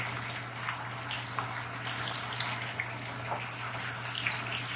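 Raw chicken drumsticks sizzling faintly in hot oil in a nonstick wok, with small irregular pops and crackles, while a wooden spoon stirs them.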